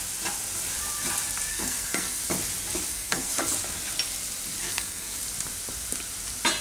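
Chopped vegetables and peanuts sizzling in oil in a nonstick kadai, stirred with a wooden spatula that scrapes and taps against the pan at irregular moments over a steady frying hiss.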